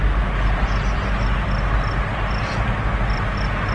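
Steady low hum and hiss inside a car, with short high chirps repeating a few times a second, often in pairs.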